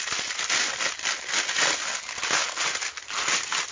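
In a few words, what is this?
plastic bag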